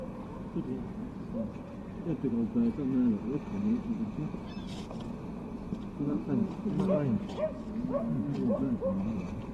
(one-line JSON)
{"title": "East Lighthouse, Battery Parade, Whitby, UK - drainage runnel ...", "date": "2019-12-28 10:25:00", "description": "drainage runnel ... small gap in brickwork to allow rainwater run off ... purple panda lavs clipped to sandwich box to LS 14 ... bird calls ... oystercatcher ... herring gull ... redshank ... turnstone ... background noise ... footfall ... voices ...", "latitude": "54.49", "longitude": "-0.61", "timezone": "Europe/London"}